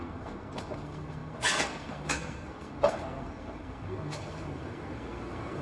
berlin, bürknerstraße: in front of radio aporee - begrünungsaktion / planting action
19.04.2009 13:00 sonntag mittag, baumscheibenbepflanzung / suday noon, planting action around tree